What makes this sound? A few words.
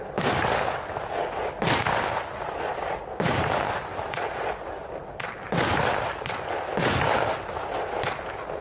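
firework barrage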